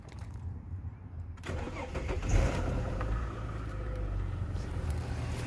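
Car engine being started: a few faint clicks, then the starter cranks from about one and a half seconds in, the engine catches loudest about two and a half seconds in and settles into a steady idle.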